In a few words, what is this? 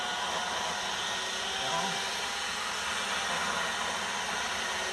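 power tool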